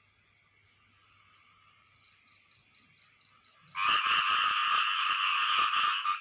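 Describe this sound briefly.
A chorus of khiat i mo frogs, a small Thai frog, giving dense rapid rattling calls. The males are calling for mates after rain.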